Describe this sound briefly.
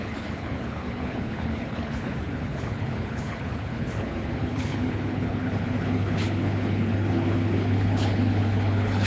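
Steady low hum of central air conditioning, with a few faint clicks.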